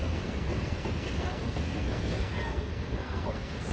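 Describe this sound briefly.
Freight train of covered hopper cars rolling past, a steady loud rumble of steel wheels on the rails.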